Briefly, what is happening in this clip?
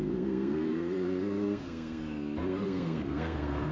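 A 2021 Yamaha YZ250F's 250 cc four-stroke single-cylinder engine under hard riding, its pitch climbing and falling over and over as the rider opens and closes the throttle through the gears.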